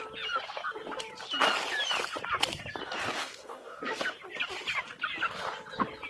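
Chickens clucking and chirping in short, repeated calls while they feed on corn grits.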